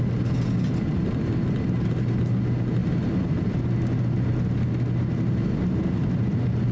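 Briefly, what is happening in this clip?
Cabin noise of a Boeing 767-300 taxiing along the runway after landing: a steady low drone from the engines at idle, with the rumble of the airliner rolling on its wheels.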